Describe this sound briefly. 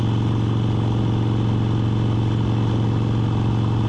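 Motorcycle engine running steadily at cruising speed, a constant low hum that holds one pitch throughout.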